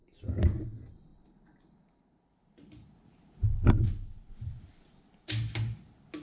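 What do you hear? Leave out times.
Metal kitchen tongs clacking and knocking against a container as strips of marinated beef are lifted out: a handful of separate knocks with pauses between.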